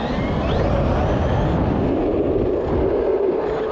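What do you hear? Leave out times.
Onboard sound of a Traxxas Maxx electric RC monster truck driving on concrete. The motor and drivetrain whine rises and falls in pitch with the throttle over a steady rush of tyre and road noise.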